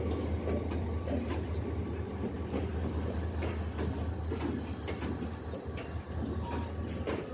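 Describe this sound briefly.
A diesel locomotive and its passenger coaches rolling past at arrival.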